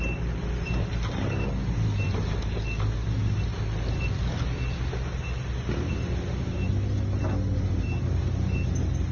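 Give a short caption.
Heavy diesel earthmoving machinery running under load, its engine a deep steady rumble.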